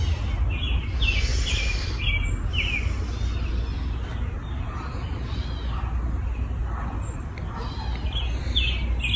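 Wild birds chirping in quick series of short, falling notes, one run about half a second in and another near the end, over a steady low rumble of outdoor background.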